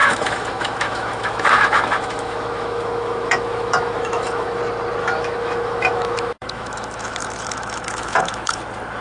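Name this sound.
boat engine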